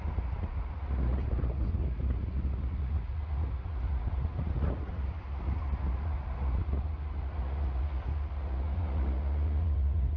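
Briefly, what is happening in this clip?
Car engine and road noise heard from inside the cabin while driving.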